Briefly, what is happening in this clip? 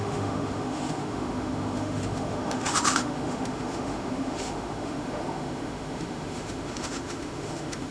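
Plastic Gyrobifastigium twisty puzzle being turned by hand: scattered light clicks and scrapes of its pieces sliding past each other.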